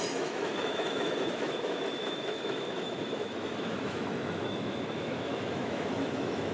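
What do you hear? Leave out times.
Freight cars of a long intermodal train rolling steadily across a trestle bridge, the wheels rumbling on the rails. Thin high wheel squeals come and go, and there are a few sharp clanks.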